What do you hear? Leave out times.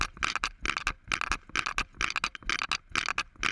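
Camera mount and harness on the back of a trotting Alaskan Malamute rattling with each stride.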